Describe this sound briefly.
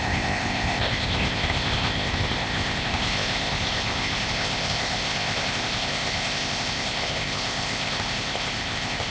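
Band sawmill running, its blade sawing through a teak log with a steady mechanical drone and hiss.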